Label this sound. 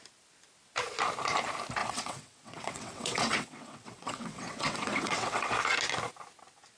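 die-cutting machine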